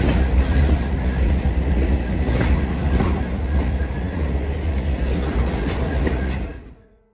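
Freight train running close by: a loud, heavy rumble with occasional sharp knocks. It cuts off abruptly about six and a half seconds in.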